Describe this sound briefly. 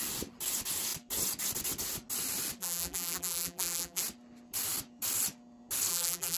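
Spray painting in many short hissing bursts.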